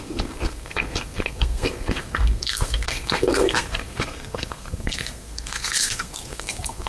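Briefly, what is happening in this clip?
Close-miked chewing of a crunchy mouthful.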